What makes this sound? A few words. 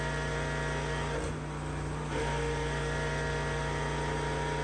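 pressure washer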